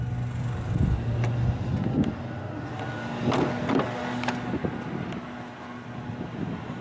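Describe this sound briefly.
A few sharp clicks and knocks from a pickup's rear crew-cab door being handled and opened.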